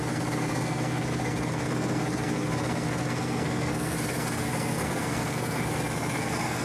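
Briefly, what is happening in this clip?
Sawmill running steadily, its blade cutting lengthwise through a rosewood log as the log is fed past it: a loud, even machine drone with a steady low motor hum.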